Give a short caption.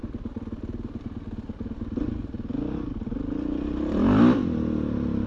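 Off-road dirt bike engine running under a rider's varying throttle, its note rising and falling.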